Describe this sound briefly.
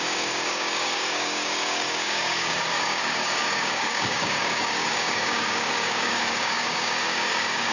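Jigsaw mounted blade-up under a jigsaw table, running continuously and sawing through a 5 cm thick piece of wood. Its motor note shifts a few times as the cut goes on.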